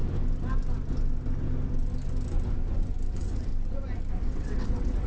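A city bus running at steady speed, heard from inside its crowded passenger cabin as a continuous low drone, with passengers' voices over it.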